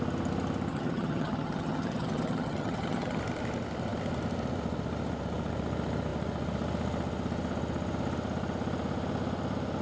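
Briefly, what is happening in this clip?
Cruiser motorcycle's V-twin engine running at road speed, heard from the rider's seat with wind noise over the microphone.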